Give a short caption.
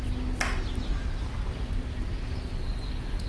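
Small knife cutting broccoli florets over a frying pan.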